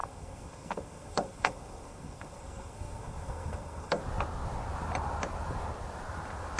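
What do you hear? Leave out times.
Irregular sharp metal clicks and clinks of a spanner working the bolts of an Ursus C-330 tractor's hydraulic lift control valve while it is tightened down.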